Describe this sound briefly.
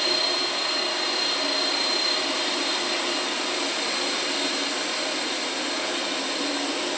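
Airbus A300B4-605R twin jet engines running at taxi power: a steady rumble with high whining tones.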